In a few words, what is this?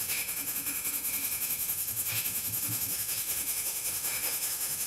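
crayon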